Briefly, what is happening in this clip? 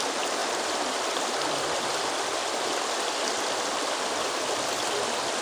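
Shallow river running over a stony bed: a steady rushing of water.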